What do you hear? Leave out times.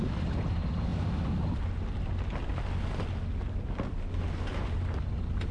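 A sailboat's engine running steadily under way, a low, even hum, with wind buffeting the microphone.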